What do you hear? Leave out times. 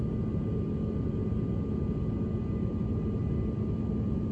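Steady in-flight cabin noise of a CRJ-900 regional jet: a constant rush of air and engine noise from its rear-mounted turbofans, with a steady low hum and a fainter higher whine over it.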